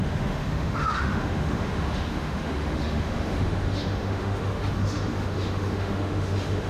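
Birds calling: one wavering call about a second in, then a string of short, high, falling chirps, over a low steady hum.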